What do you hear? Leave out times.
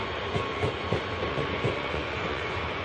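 Incheon Subway Line 1 electric multiple unit rolling along the tracks.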